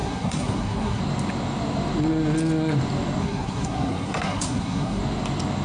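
Crab being eaten by hand: a handful of sharp, scattered clicks as the shell is picked apart and chewed, with a short hummed "mmm" about two seconds in, over a steady background hum.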